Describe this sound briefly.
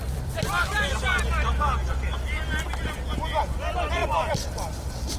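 Voices of spectators and players calling out and chattering around a football pitch.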